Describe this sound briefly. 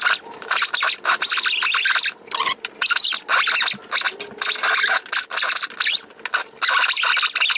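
Straight die grinder with a soft brush disc scrubbing old gasket residue off the deck of a cast-iron A-series engine block. It makes a high-pitched, rasping, squeaky scrub that starts and stops many times.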